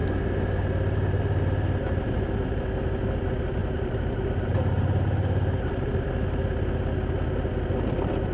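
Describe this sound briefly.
Honda Africa Twin's parallel-twin engine running at low revs.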